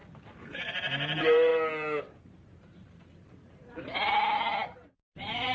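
Sheep bleating: four wavering calls a second or two apart, the second one the longest and loudest.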